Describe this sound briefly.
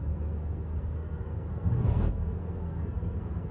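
Car driving on the road.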